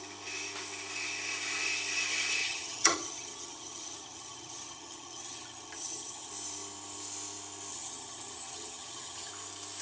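Serrations of a Spyderco knife blade grinding on a Tormek's fine-graded SG stone wheel: a steady hiss of steel on stone over the even hum of the sharpener's motor, with one sharp click about two and a half seconds in.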